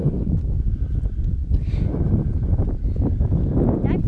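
Wind rumbling against the camera's microphone, with the crunch and rustle of footsteps on a grassy, stony track.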